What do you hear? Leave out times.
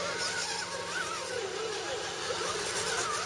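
Electric motors and geared drivetrains of radio-controlled scale trucks whining, the pitch rising and falling with the throttle as they drive through shallow muddy water, with water splashing.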